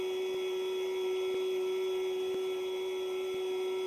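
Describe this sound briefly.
Haulotte boom lift's drive machinery running with a steady, high whine and overtones, sped up fourfold.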